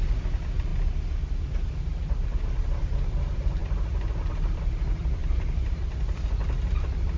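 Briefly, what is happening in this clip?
Deep, steady rumble of a car ferry's engines and hull, heard inside a passenger cabin while the ship rocks in a rough sea.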